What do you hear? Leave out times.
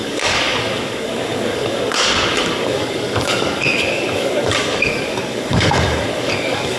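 A long badminton rally.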